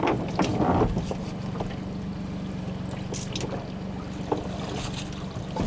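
Small outboard motor running steadily at idle, with a few short knocks and scrapes as a pot line is hauled in by hand and a lobster pot comes up to the boat's side.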